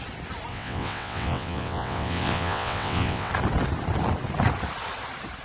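Wind buffeting the microphone and water rushing and slapping along the hull of a sailing yacht under sail in a choppy sea.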